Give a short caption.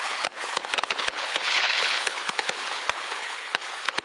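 Fireworks going off: a dense, unbroken run of sharp pops and crackles, swelling into louder crackling stretches several times.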